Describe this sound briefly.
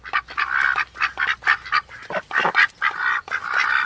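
A series of farm-animal calls.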